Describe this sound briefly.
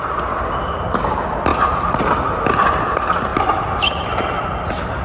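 Pickleball rally.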